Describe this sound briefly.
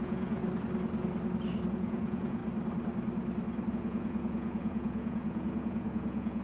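Scania K230UB city bus's Scania DC9 diesel engine running, heard from inside the bus as a steady low drone.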